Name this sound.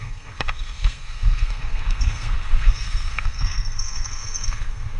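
mountain bike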